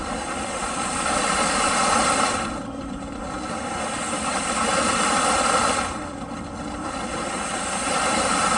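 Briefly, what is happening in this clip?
Eureka PowerSpeed vacuum cleaner running with a loud rushing hiss of air.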